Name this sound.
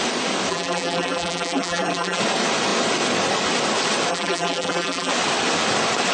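river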